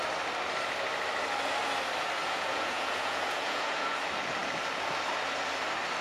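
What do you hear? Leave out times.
Caterpillar 323D hydraulic excavator working, its diesel engine running steadily with faint steady tones over it as it swings the emptied bucket back from the truck and digs into the soil.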